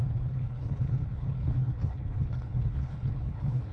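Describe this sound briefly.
Steady wind rush and road rumble on a cyclist's camera microphone while riding on the road, loudest in the low range and fluctuating without let-up.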